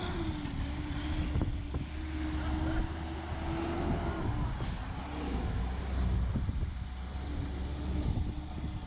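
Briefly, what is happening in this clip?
Heavy diesel truck engine running, its speed rising and falling.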